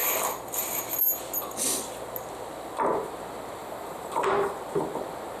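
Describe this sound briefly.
Wooden support blocks being handled and set against a wooden frame on a concrete floor: a scatter of knocks and clatter, with two sharp wood knocks.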